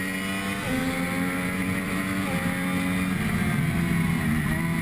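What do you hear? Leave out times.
Onboard sound of a Triumph Daytona 675R's inline-three engine at a race start: idling and blipping on the grid among other bikes.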